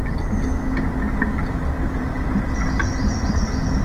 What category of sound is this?
Soundscapes > Nature